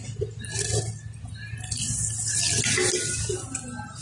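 A hand swishing raw shrimp around in a bowl of Sprite: small splashes of liquid, with the soda fizzing faintly.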